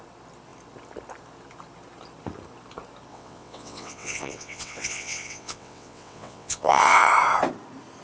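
A man drinking from a glass, with faint swallowing and small mouth and glass clicks. About six and a half seconds in comes one loud, breathy exhale of about a second, the gasp after a swig of a strong 40% vodka highball.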